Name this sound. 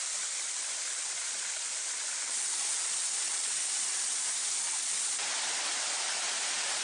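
waterfall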